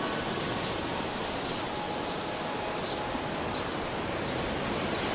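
Ocean surf: a steady wash of breaking waves, with faint short high chirps now and then.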